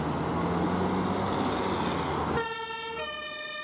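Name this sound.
emergency siren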